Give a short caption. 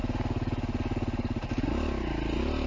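Husqvarna TE310R single-cylinder four-stroke dirt bike engine running under load on a trail climb, its revs rising and falling with the throttle.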